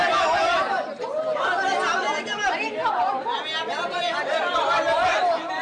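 Many voices talking and calling out at once, overlapping chatter of photographers and press on a red carpet.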